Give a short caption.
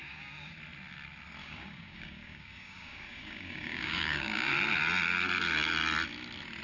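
Motocross bikes passing the track edge, their engines swelling loud and fading away.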